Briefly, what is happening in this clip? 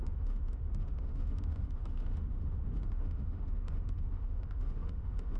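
Vehicle driving over a narrow road of loose stones, heard from inside the cabin: a steady low rumble of engine and tyres, with frequent sharp clicks and knocks from the gravel and the jolting body.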